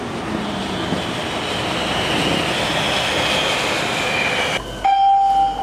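BTS EMU-A2 SkyTrain running past on the elevated track: a steady rush of running noise with a thin high whine over it. Nearly five seconds in it cuts abruptly to a loud, steady high tone lasting about a second.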